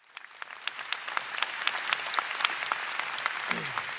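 Audience applauding, dense clapping that fades in from silence over the first half second and then holds steady.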